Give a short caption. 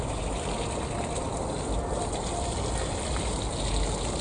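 Water pouring steadily from a watering can onto garden plants and soil, a continuous trickling splash over a low rumble.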